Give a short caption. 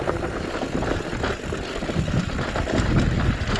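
Mountain bike clattering down a rough downhill trail: tyres over loose rock and gravel, with a constant patter of small knocks and rattles from the bike.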